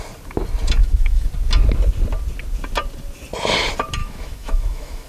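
Scattered metal clicks and clinks, one with a short ring, from clutch parts and tools being handled during a tractor clutch reassembly.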